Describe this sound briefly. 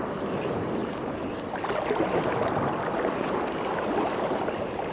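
Estuary water lapping and rushing around a wading angler, a steady wash of noise that rises and falls a little.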